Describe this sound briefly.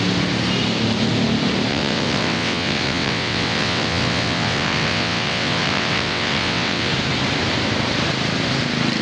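Steady traffic on a rain-soaked road: motor scooters and cars passing, their tyres hissing on the wet asphalt over a constant rain hiss.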